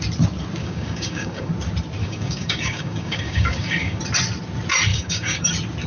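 Scattered light clicks and rustles of puppies moving about on puppy pads in a wire pen, with a sharper crackle about four and a half seconds in.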